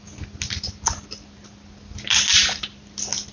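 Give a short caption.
Shell of a cooked garlic prawn being peeled apart by hand: faint clicking and crackling.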